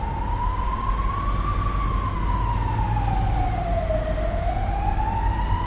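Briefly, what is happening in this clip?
Emergency-vehicle siren wailing slowly.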